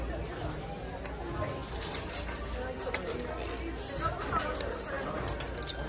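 Indistinct background chatter of shoppers, with plastic clothes hangers clicking and scraping as they are pushed along a metal clothes rack.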